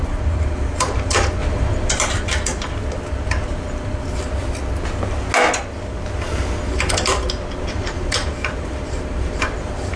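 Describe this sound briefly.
Scattered metallic clicks and taps of a hand tool and fingers working loose the air cleaner cover on a Kohler K-series lawn tractor engine.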